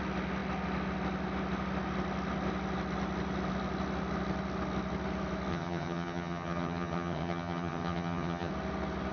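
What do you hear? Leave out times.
Engine of a 100 kW biogas generator set running steadily, a constant drone with no change in speed.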